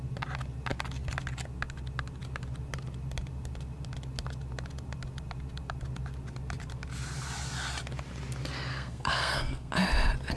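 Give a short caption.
Fingernails tapping and scratching on a small cardboard skincare box held close to the microphone: a long run of quick light taps and scrapes.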